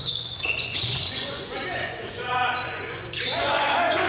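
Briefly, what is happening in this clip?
Basketball being dribbled on a hardwood gym floor amid players' voices calling out. Everything rings with the echo of a large gymnasium.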